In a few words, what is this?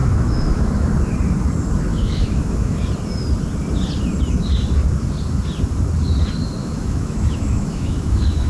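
birds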